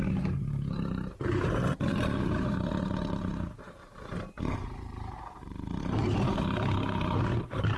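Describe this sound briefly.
Tiger roaring.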